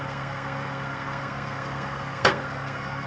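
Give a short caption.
An engine idling steadily.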